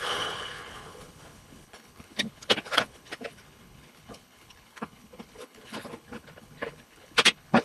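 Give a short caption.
Steel leaf-spring leaves and steel C-clamps clanking and clicking against each other on a wooden workbench as the restacked spring pack is clamped together, in irregular sharp knocks with louder clusters.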